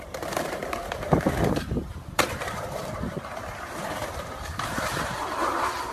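Skateboard wheels rolling on street asphalt with a steady rumble. There is a louder clatter about a second in and a single sharp clack of the board on the pavement about two seconds in.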